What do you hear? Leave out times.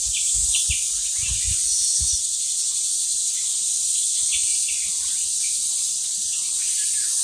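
Forest ambience: a steady high-pitched drone of crickets and other insects.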